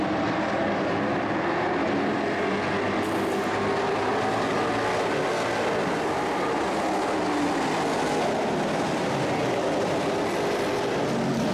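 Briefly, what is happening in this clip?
A field of race trucks running at racing speed around an oval: several engines at once, loud and steady throughout.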